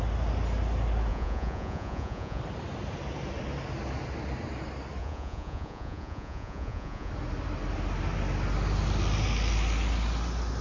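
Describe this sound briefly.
Busy city-road traffic, with buses and cars going by in a steady rumble.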